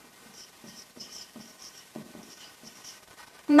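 Marker pen writing on a whiteboard: faint, short scratchy strokes in quick succession as letters are written.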